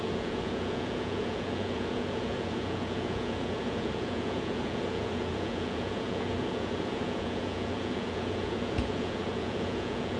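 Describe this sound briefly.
Miele CM6310/6350 bean-to-cup espresso machine starting a latte macchiato.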